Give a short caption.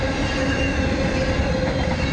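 Double-stack intermodal freight cars rolling steadily past at close range: a continuous rumble of steel wheels on rail, with steady high squealing tones from the wheels.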